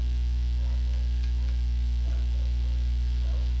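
Steady electrical mains hum with its even overtones, with a few faint key clicks from a computer keyboard.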